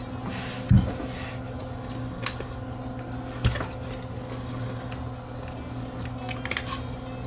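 Scattered light clicks and taps of small mechanical parts being handled during hand work on a DAT tape mechanism, with a low thump about half a second in, over a faint steady hum.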